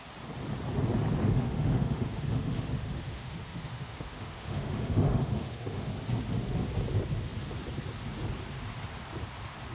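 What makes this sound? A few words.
thunderstorm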